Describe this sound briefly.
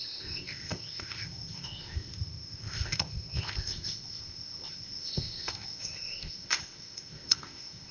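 A steady high-pitched insect drone over outdoor ambience, with scattered short clicks and taps throughout.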